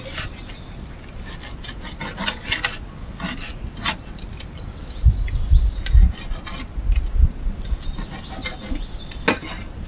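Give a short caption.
Metal cutlery scraping and clicking against a plate while a steak is cut and eaten, in short irregular strokes.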